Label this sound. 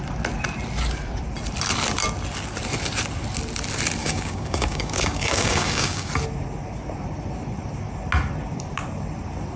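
cling wrap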